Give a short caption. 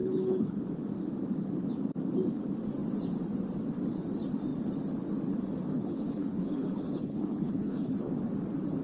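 Outdoor ambience at a bald eagle nest cam microphone: a steady high insect trill over a low, even hum, with scattered faint short chirps.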